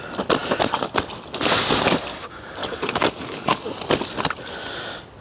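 Fishing gear being handled at ground level: a run of sharp clicks and knocks with rustling, and a short hissing rustle about one and a half seconds in.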